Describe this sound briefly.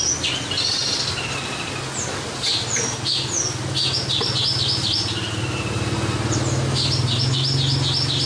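Caged songbirds chirping in quick repeated phrases over a low engine drone that swells and fades as a vehicle passes, with a few light knocks as a hanging pot and bucket are handled.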